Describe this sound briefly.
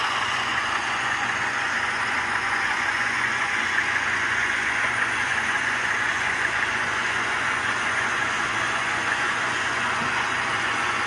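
Model train rolling past over the track and turnouts.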